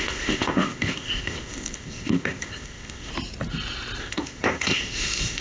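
A hand tool prying a plastic heel block off a cowboy boot's heel: a handful of sharp, separate clicks and knocks with quiet between, the loudest about three-quarters of the way in.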